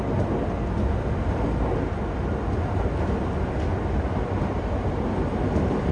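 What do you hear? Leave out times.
Yokohama Municipal Subway 3000A train with Mitsubishi GTO-VVVF control, heard inside the passenger car while running: a steady rumble of wheels on rail.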